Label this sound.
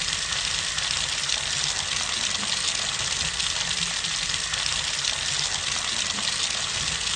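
running water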